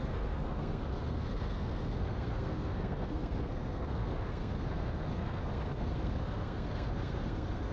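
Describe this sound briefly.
Steady wind rush on the microphone at about 110 km/h, with the Piaggio Medley 125 scooter's single-cylinder engine held at full throttle underneath.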